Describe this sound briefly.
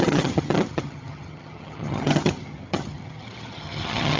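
Fireworks display.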